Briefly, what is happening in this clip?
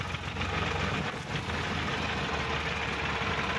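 Sonalika DI-50 RX tractor's diesel engine running steadily while the tractor is driven along, heard from the driver's seat.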